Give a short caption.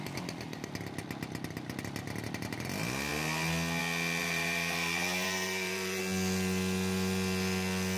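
Super Tigre model aircraft engine running on the ground, its revs swinging up and down in quick repeated surges.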